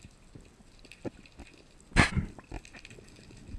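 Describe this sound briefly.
Water and bubble noise around a diver's camera.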